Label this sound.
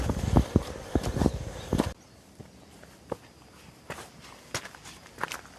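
footsteps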